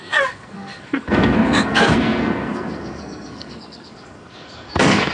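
Two shotgun shots about four seconds apart, each a sudden loud report. The first rolls away in a long echo lasting about three seconds.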